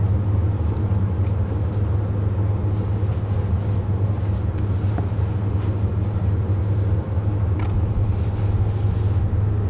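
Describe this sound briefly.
A steady low mechanical hum, with faint knife cuts and taps on a wooden cutting board as braised pig's trotter is sliced.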